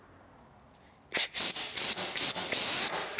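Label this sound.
impact wrench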